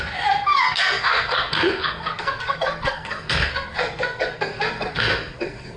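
Several people laughing hard together, with a few sharp hand claps among the laughter.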